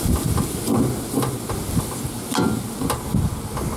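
Scattered metallic clicks and taps of a hex key working the low-side service valve of a mini split outdoor unit as it is backed out to open the line set, the sharpest knock about two and a half seconds in.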